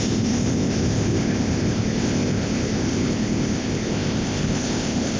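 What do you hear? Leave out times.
Surf washing up a pebble beach, a steady hiss of water running over and through the stones.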